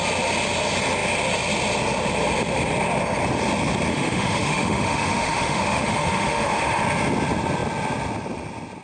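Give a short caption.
Helicopter running with its rotor turning, a steady engine whine over the rotor noise that holds at an even level throughout.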